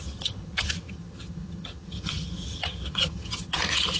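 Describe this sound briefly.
A sheet of paper being creased by hand along a paper airplane's wing fold.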